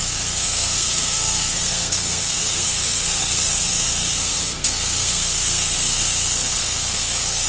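Compressed-air paint spray gun spraying primer: a steady hiss, briefly broken off about one and a half seconds in and again about four and a half seconds in.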